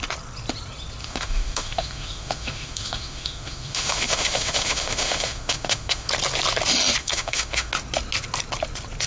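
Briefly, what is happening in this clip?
Natto being eaten with chopsticks from a plastic tray: close-up chewing and mouth sounds with many short sharp clicks of the chopsticks against the tray.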